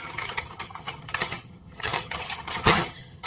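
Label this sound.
packaging rustle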